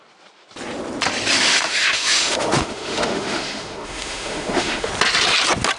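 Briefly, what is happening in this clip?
A faint hiss, a moment of silence.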